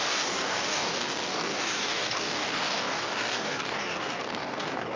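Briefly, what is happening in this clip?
Loud, steady rush of wind and road noise from a moving car, with wind buffeting the phone's microphone.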